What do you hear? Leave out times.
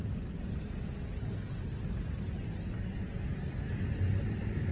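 Steady low rumble of a heavy engine-driven vehicle, with a deep hum that swells and eases a few times.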